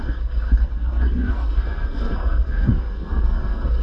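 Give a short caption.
Steady wind rumble on the microphone over water splashing and lapping in rocky shallows.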